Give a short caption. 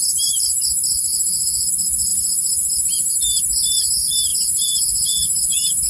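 Chorus of crickets and other insects, a steady high-pitched trill.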